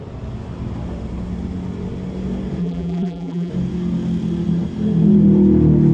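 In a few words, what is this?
vehicle engine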